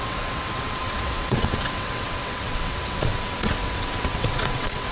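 Computer keyboard keystrokes: a few separate key presses about a second in and again past the middle, then a quick run of light taps, over a faint steady whine.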